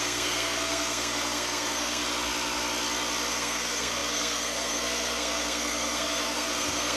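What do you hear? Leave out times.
Ryobi 18V cordless fogger's battery-powered motor running steadily while it sprays a mist: a continuous, even machine hum made of several steady pitched tones.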